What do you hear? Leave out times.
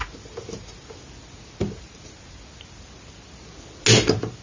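Metal parts and tools being handled while a speedometer gauge is dismantled. There are a few light clicks.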